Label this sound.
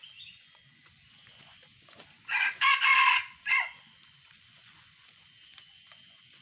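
junglefowl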